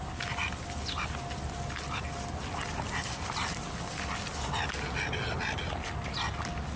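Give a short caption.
A pug sniffing and breathing as it noses into grass and bushes, in many short, irregular snuffles, with grass and leaves rustling against it.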